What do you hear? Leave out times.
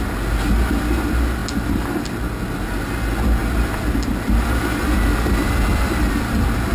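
An off-road vehicle drives slowly over a rough, rocky trail: a steady low engine and drivetrain rumble, with a few sharp clicks and knocks from the bumpy ground.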